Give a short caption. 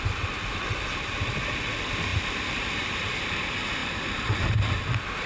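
Whitewater rapids rushing steadily.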